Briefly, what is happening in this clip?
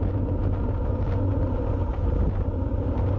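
Steady wind rush and road rumble from a road bike riding at speed, heaviest in the low end, with scattered faint clicks.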